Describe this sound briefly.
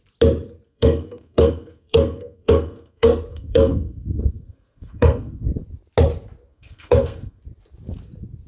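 Round mallet striking a steel chisel, cutting letters into stone.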